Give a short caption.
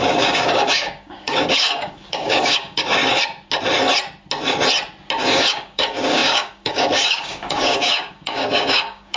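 Medium-coarse steel file rasping across the steel cheek of an axe head, taking the cheek down to a flatter profile near the edge.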